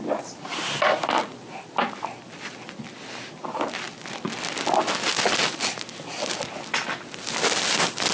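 Irregular crinkling and rustling with a few soft clicks, close to the microphone: handling noise as a baby grabs and moves things right by the phone.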